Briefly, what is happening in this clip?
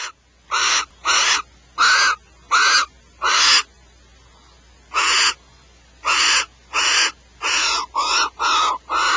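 Barn owl calling in the nest cavity.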